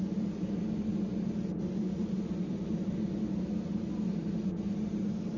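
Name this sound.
spray gun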